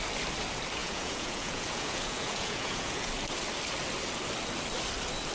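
Mountain stream water rushing over rocks in a shallow riffle close to the microphone, a steady, even rush.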